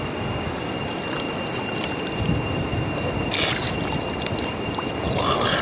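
River water running steadily over stones, with two short splashy sounds as a man rinses his mouth with river water and spits after brushing his teeth, about three and five seconds in.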